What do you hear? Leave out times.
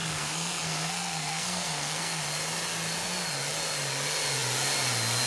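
Pulling tractors' diesel engines running flat out under load, one run after another.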